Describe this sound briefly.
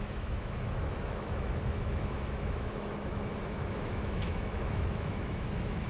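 Large diesel harvest machinery running, either the combine or the tractor with its grain cart.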